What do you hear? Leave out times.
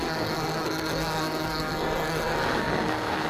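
Brushless electric motor and propeller of a Bixler 2 RC foam plane, heard from its onboard camera: a steady whine over rushing air, shifting in pitch a few times as the throttle changes.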